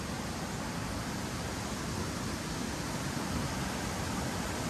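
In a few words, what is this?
water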